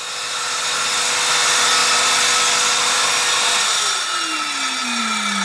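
Circular saw with a diamond blade grinding into a concrete slab, then let off about three and a half seconds in, its motor winding down with a falling pitch.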